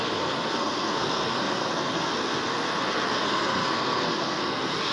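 Steady rushing of rough surf breaking on a sandy beach, mixed with wind blowing across the microphone.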